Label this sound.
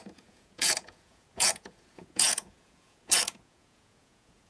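screwdriver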